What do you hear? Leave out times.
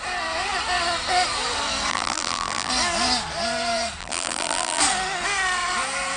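Several radio-controlled off-road buggies racing, their small engines revving up and down in quick rising and falling whines that overlap.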